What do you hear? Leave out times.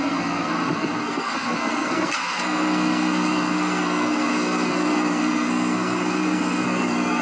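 Chevrolet C8 Corvette's V8 idling steadily.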